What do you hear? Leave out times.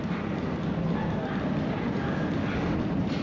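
Wind buffeting the microphone, with irregular sharp knocks and clicks and voices in the background.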